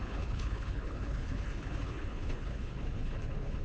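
Steady low rumble of road traffic in a city street, with two faint high ticks, one about half a second in and one near the end.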